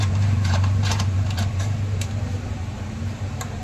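A steady, low machine hum, loudest in the first half, with scattered light clicks and taps from hand work on the fuel pump flange of a motorcycle fuel tank.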